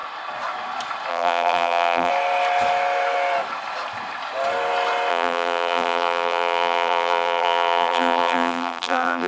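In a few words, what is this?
model train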